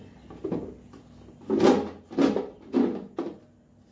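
Clear plastic vegetable box being tilted and moved on a kitchen counter, with vegetables shifting inside: a run of about five knocks and scrapes, the loudest about two seconds in.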